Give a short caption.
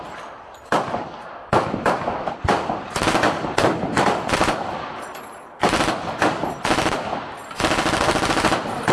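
Automatic guns firing on full auto: repeated short bursts of rapid shots with brief gaps between them, one after another.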